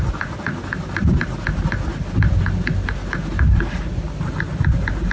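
Blue coloured pencil shading on paper in quick back-and-forth strokes: a faint run of short scratches, about four a second, with a few soft low thumps.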